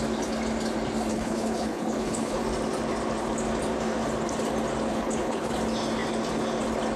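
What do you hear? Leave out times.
Steady low electrical-sounding hum over an even hiss of room noise.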